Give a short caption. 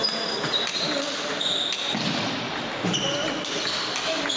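Table tennis balls ticking off bats and tables in irregular rallies across several tables, with a brief high ping on many of the bounces. The hits ring in a large, echoing sports hall over a steady murmur of voices.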